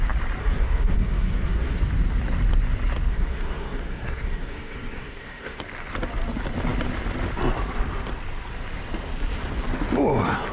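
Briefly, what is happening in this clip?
Mountain bike rolling along a loose, gravelly dirt trail: tyres crunching over the grit and the bike rattling, with wind buffeting the microphone.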